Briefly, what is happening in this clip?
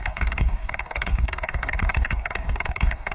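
Bicycle rolling fast down a gravel forest road: tyres crunching and the bike rattling over loose stones, with wind buffeting the mic.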